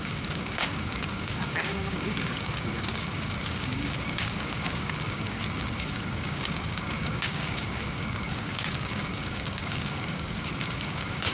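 Wood campfire crackling steadily, with about five sharp pops a few seconds apart, as junglefowl roast over it on bamboo skewers.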